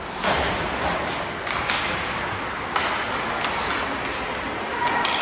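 Ice hockey play: skates scraping across the ice, with several sharp clacks and knocks of sticks on the puck and the puck against the boards.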